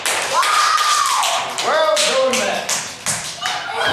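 Children's high voices calling out over a run of irregular sharp claps and taps from small hands.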